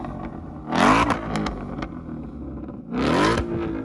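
Roush Mustang's engine idling through its quad exhaust and blipped twice, about one and three seconds in, each rev rising and falling quickly.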